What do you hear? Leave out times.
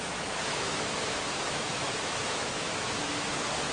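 River rapids running high, rushing and churning white over mossy boulders in a steady, unbroken rush: the river is carrying too much water.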